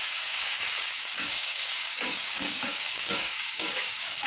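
Chopped onion, ginger and garlic sizzling in hot oil in a kadai, with a few short clicks scattered through. The sizzle eases a little toward the end.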